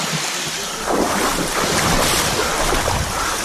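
Wind buffeting the microphone over the wash of sea waves, with a heavier low rumble setting in about a second in.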